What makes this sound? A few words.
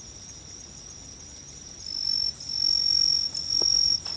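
insects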